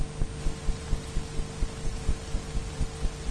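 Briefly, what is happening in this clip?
Super 8 film projector running: a steady motor hum with a fast, even flutter from the film transport.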